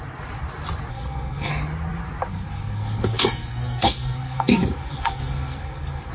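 A steel hammer and center punch clinking against metal tools: four short sharp metallic knocks around the middle, the first one ringing.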